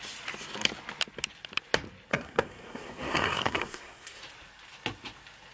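Spoons clinking against a bowl and pan as grated-potato batter is scooped out, a quick run of light clicks with one more later, and a brief hiss about three seconds in.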